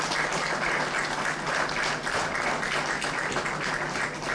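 A small group applauding: many hands clapping quickly and unevenly.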